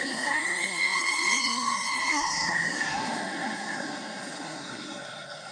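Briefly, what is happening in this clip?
Fire truck sirens wailing in long rising and falling sweeps as the apparatus pulls out on a call.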